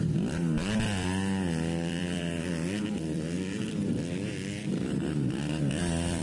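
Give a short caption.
Several modified underbone race motorcycles revving hard, their engine pitches rising and falling as the riders work the throttle through the dirt track's corners.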